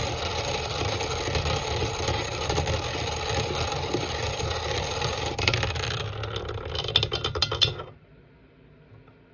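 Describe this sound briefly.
Magnetic stirrer running under a glass cylinder of water, a steady mechanical whir as it spins the vortex.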